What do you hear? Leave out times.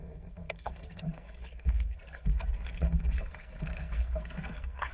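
Muffled water noise picked up by a camera held underwater in a spring: a low rumbling wash with scattered clicks and knocks.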